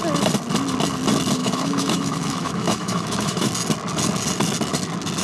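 A ride-on bike in motion: a steady hum under frequent rattling clicks and knocks.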